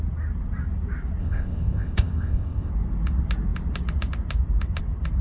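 Clicks of the buttons on a Vogma portable tire inflator being pressed over and over to step its target pressure down. A run of quick clicks, about five a second, starts about two seconds in.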